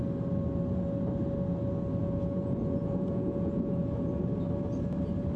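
Cabin noise of a moving public-transport vehicle: a steady running rumble with a constant hum tone through it.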